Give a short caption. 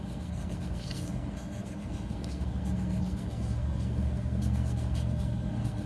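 Black felt-tip marker scratching and tapping out many short, quick strokes on paper while drawing small stars, faint, over a steady low hum.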